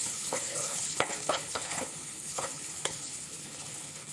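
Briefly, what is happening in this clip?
Minced garlic sizzling in melted butter in a nonstick frying pan, with a steady hiss. A spatula scrapes and taps irregularly against the pan as it is stirred.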